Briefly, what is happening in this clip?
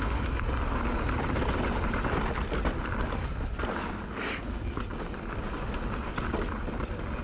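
Steady rush of wind on the camera microphone and rumble of a mountain bike's tyres on a fast trail descent, with occasional sharp knocks from the bike.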